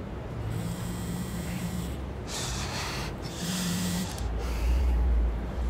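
A mobile phone buzzing on vibrate in a trouser pocket, in several short pulses, with cloth rustling as it is pulled out. A low rumble comes in about four and a half seconds in.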